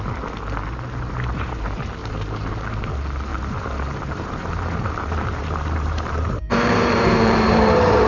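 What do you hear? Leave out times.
Vegetable soup bubbling at a boil in a pan.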